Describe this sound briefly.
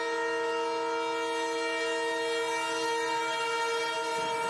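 Locomotive horn held in one long, loud, steady blast as a high-speed train approaches.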